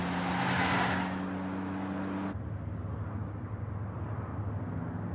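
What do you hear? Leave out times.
Car cabin noise while driving: a steady low drone of engine and tyres.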